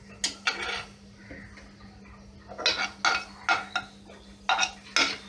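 Steel ladle stirring cumin seeds in oil in a nonstick kadhai, clinking and scraping against the pan. There are two strikes near the start, then a run of about seven in the second half.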